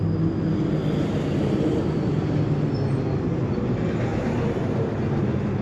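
Steady mechanical background rumble with a low, even hum, unchanging throughout.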